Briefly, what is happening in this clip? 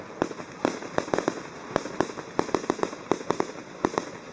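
Fireworks going off.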